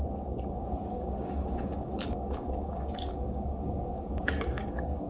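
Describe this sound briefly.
A meal eaten with a metal spoon from a ceramic bowl.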